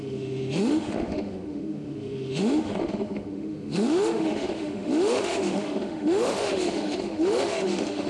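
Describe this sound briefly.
Ferrari 512 BB's flat-twelve engine through a Kreissieg valved F1 exhaust, blipped on the throttle about a dozen times. Each blip is a quick rev that rises and falls back.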